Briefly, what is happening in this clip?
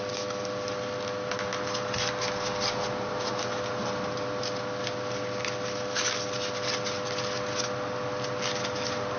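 Folded paper crinkling and rustling as fingers crease and shape an origami model, with scattered small crackles and clicks, a couple of them sharper, over a faint steady hum.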